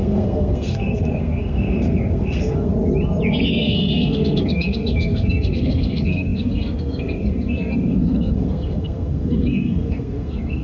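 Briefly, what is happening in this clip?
Outdoor ambience: birds chirping and calling over a steady low rumble.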